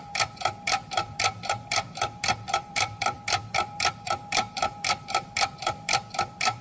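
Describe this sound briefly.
Old mechanical clock ticking at a steady, even pace, each tick with a slight metallic ring.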